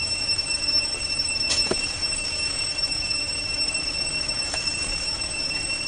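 Steady high-pitched drone of insects, a single unbroken tone with overtones, with a few faint clicks of utensils being handled.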